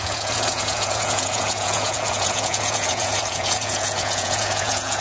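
Paneer cubes in a yogurt gravy sizzling and bubbling in a non-stick frying pan: a steady crackling hiss of fine pops, with a low steady hum underneath.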